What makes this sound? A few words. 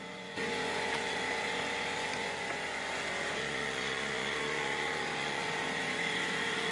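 motor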